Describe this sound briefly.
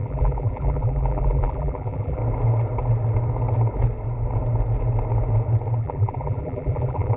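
Steady low wind rumble and tyre noise from a bicycle riding on a wet paved path, picked up through a handlebar-mounted GoPro Hero 4.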